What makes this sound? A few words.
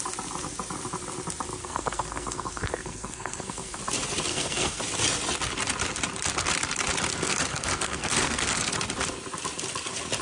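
frying pan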